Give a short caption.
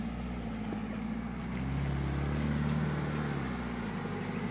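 Off-road 4x4's engine working under load as it crawls up a steep, rutted dirt trail, the revs rising and falling.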